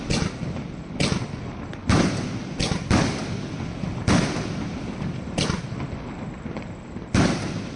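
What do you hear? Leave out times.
A fireworks cake firing a long volley of aerial shots.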